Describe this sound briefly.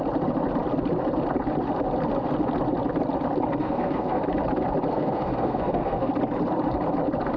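Water swirling in a vortex down a sink drain: a steady rush of draining water that holds even throughout.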